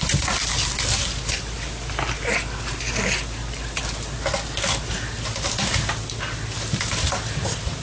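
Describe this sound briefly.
Kitten's claws scratching and snagging on a rope-wrapped scratching post, in scattered clicks and rasping bursts.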